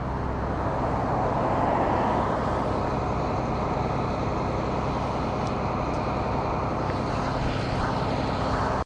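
Caterpillar C7 diesel engine of a Blue Bird All American bus idling steadily, a low even hum under a broad rushing noise, broken by a brief dropout near the end.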